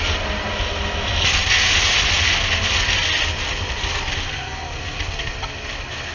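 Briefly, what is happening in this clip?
Engine of a track-equipped Can-Am quad running steadily at road speed, with wind buffeting the microphone.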